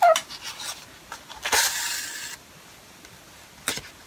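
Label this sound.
pet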